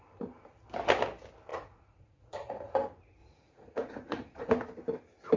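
Plastic salad spinner being handled: its lid and inner basket knock and clatter in a string of short, irregular bangs as it is opened and the basket of washed lettuce is lifted out of the bowl.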